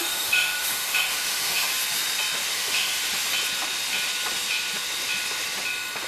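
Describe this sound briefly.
Steam locomotive #1702, a 2-8-0 with its stack modified for a smoother exhaust, working slowly: a steady hiss of steam with a rhythmic beat of exhaust chuffs.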